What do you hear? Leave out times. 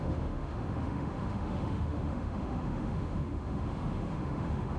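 Car interior road noise while driving: a steady low rumble of engine and tyres.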